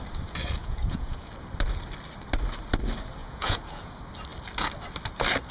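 Hammer nailing asphalt roof shingles: a series of sharp, irregularly spaced knocks starting about one and a half seconds in.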